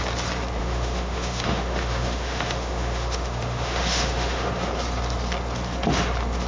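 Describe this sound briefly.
Reformed gym chalk crushed and crumbled between the fingers into loose chalk powder: soft dry crunching and crumbling.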